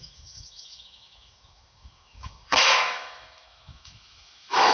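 A single shot from a Gamo Swarm Fusion .22 break-barrel air rifle: one sharp crack about two and a half seconds in, as the pellet strikes a metal cookie-sheet target. A short ringing decay follows.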